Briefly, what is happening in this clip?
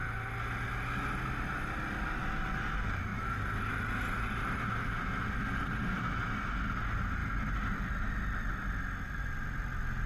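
Honda Africa Twin XRV750's V-twin engine running steadily as the motorcycle climbs, under a steady rush of wind and road noise.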